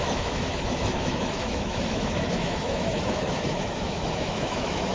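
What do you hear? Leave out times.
Electric multiple-unit suburban local train running past, a steady rumble of wheels on rail.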